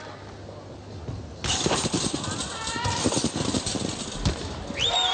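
Arena crowd breaking into cheering and applause suddenly about one and a half seconds in, with a high whistle and sustained shouts near the end.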